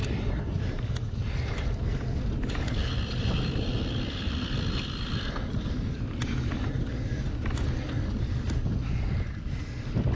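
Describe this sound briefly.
Wind buffeting a GoPro mounted on a single-speed cyclocross bike as it is ridden hard over rough ground.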